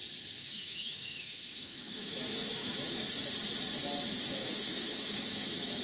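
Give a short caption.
Rain-forest insect chorus.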